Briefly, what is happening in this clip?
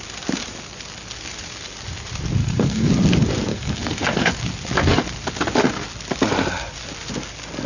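Footsteps crunching and squeaking through fresh snow lying on older frozen snow, in irregular groups of short crunches.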